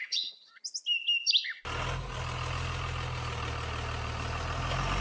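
Small birds chirping in quick high calls for about two seconds, then an abrupt switch to a steady truck engine idling with a deep hum, which grows somewhat louder near the end.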